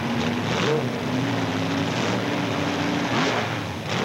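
Open-wheel race car's engine running with a steady note. Three short swells come in, about a second in, near 3.5 s and just before the end.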